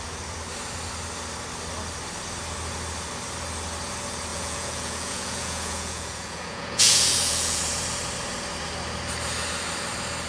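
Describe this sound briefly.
Class 166 Turbo diesel multiple unit at a station.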